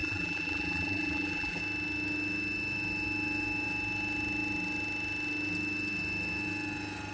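Old restored machine-tool three-phase electric motor, fed from 400 V, running steadily: an even electrical hum with a high whine above it.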